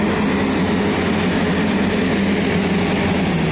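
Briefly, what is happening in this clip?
Rotary boring rig's diesel engine running steadily: a loud, even drone with no breaks or changes in pitch.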